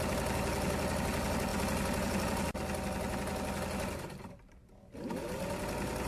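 Sewing machine stitching a seam through layered frock fabric at a steady speed. It stops for about half a second a little past the middle, then starts again, its pitch rising as it gets back up to speed.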